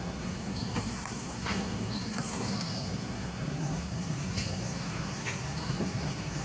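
Outdoor ambience: a steady low hum with a few faint clicks and short high chirps scattered through it.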